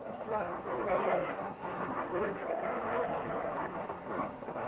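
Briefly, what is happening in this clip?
Jet noise from a low-flying F-4 Phantom II fighter, a steady rushing sound that swells and dips.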